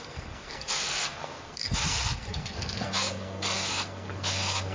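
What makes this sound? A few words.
spray can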